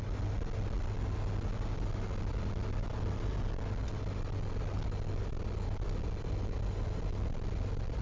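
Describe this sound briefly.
Eurofox microlight's engine running steadily at low power while taxiing, heard in the cockpit through the headset intercom.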